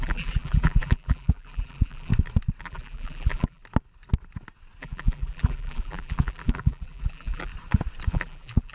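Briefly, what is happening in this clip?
Mountain bike ridden over rough dirt trail.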